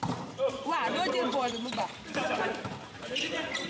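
Volleyball struck by a player's hands in a rally, a sharp slap about a quarter second in with a few lighter hits after, while players shout and call out over the play.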